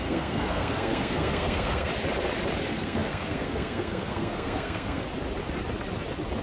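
Wind buffeting the microphone over the wash of surf on a beach: a steady, rushing noise.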